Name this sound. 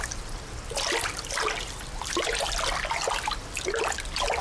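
water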